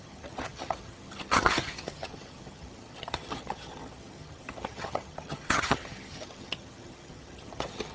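Pages of a glossy album photobook being turned by hand: faint, brief paper rustles every second or two, the clearest about one and a half seconds in and about five and a half seconds in.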